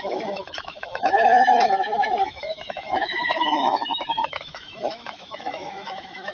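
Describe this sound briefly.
White stork chick giving a series of drawn-out, wavering distress cries.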